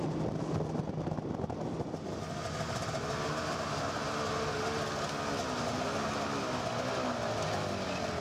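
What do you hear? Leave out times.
Snowmobile engine running on the move, with track and wind noise.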